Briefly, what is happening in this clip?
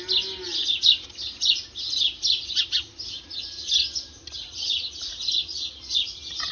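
Birds chirping rapidly and without pause, a dense high-pitched chatter.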